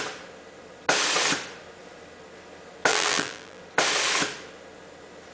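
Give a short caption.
HAMS MHA-SSM100-J side-seamer industrial sewing machine working in short runs.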